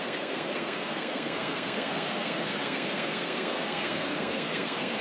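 Steady, even hiss of outdoor background ambience, with a few faint, short high ticks scattered through it.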